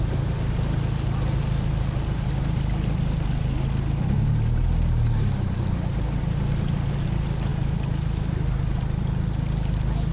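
Bass boat's outboard motor running at low speed: a steady low drone that grows briefly louder about three and a half seconds in.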